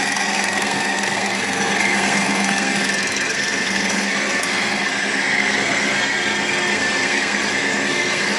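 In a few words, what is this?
hole saw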